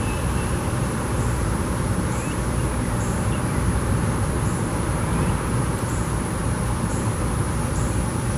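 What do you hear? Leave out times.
Insects droning steadily at a high pitch.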